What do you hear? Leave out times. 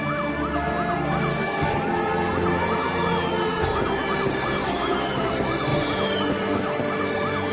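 Several fire-engine sirens sounding together, rapid repeated yelp sweeps over a slower wail.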